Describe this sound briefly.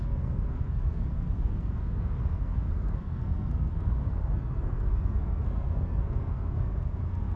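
Steady rumble of wind on the microphone mixed with the hum of road traffic.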